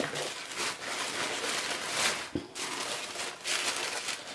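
Tissue paper rustling and crinkling in irregular swells as hands pull it back and fold it aside.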